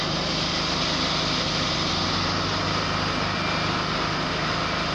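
Steady machine drone with a constant low hum, unchanging throughout.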